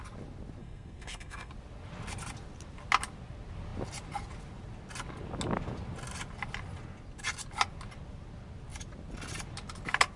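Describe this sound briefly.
MDF pieces of a small speaker box being handled and fitted by hand on a workbench: irregular light knocks, clicks and scrapes of wood against wood, with a couple of duller thumps as parts are set down.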